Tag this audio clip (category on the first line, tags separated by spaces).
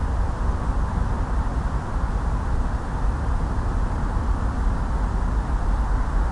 Soundscapes > Nature
phenological-recording nature soundscape natural-soundscape alice-holt-forest meadow raspberry-pi field-recording